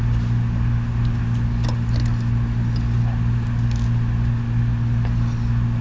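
Steady low electrical hum, with a few faint light metallic clicks about one and a half and three and a half seconds in as fabric and the bias binder foot are handled at the presser foot of a Singer Featherweight sewing machine.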